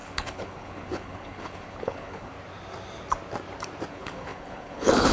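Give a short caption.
Close-up eating sounds of a person working through a bowl of cold raw-flounder soup (mulhoe): steady chewing and crunching of the crisp vegetables and fish.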